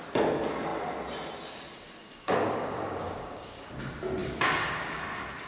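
Three loud hammer blows about two seconds apart, each ringing on in a long echo through a large hall, with weaker knocks between them: the nailing at the crucifixion.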